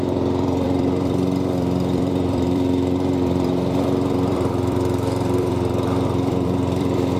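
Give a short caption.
Hyundai petrol rotary lawn mower running steadily while it is pushed across the lawn, cutting the grass.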